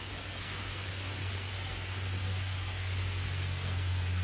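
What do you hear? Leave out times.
Water pouring over a concrete dam spillway, a steady rushing hiss.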